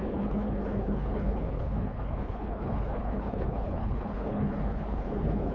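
Ferry's engines running with a steady low rumble and a constant hum as the boat turns away from the pier under way.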